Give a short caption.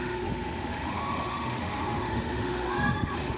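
Riders on a spinning amusement-park thrill ride screaming.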